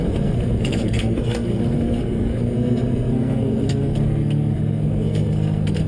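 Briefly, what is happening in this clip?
Subaru rally car heard from inside the cabin at speed on a gravel stage, with two passes mixed together: the engine runs hard.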